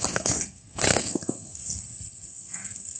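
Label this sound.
leaves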